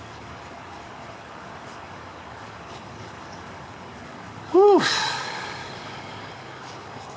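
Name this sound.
voice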